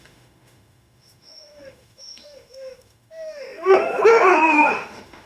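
Siberian husky giving a few short soft whines, then a loud howl about three and a half seconds in that slides down in pitch. A sharp knock follows near the end.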